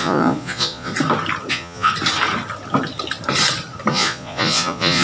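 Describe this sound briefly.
A spatula stirring chicken curry in a wok, with repeated scrapes and knocks against the pan and wet sloshing of the tamarind-water masala.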